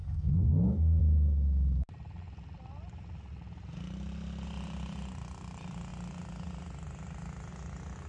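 A pickup engine revs hard, with a rising pitch about half a second in, and is cut off abruptly. Then a Ford F-150 pickup's engine runs steadily at low speed as the truck comes down a dirt track.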